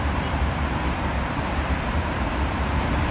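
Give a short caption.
Steady noise of heavy multi-lane highway traffic passing below: trucks, buses and cars running together as one continuous rumble with a deep low end.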